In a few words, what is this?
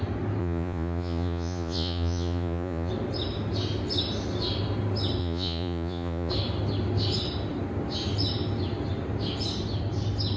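bird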